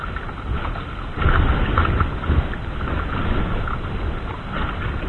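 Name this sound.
water splashing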